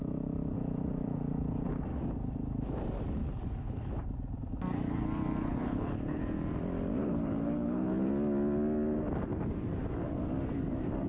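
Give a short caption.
Yamaha YZ250F four-stroke single-cylinder motocross bike ridden hard on track, its engine note climbing and dropping again and again as the rider opens and closes the throttle and shifts gears.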